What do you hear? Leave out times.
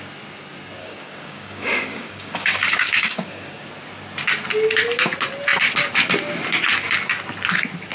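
A miniature pinscher licking and lapping ice cream, a run of small wet smacking clicks.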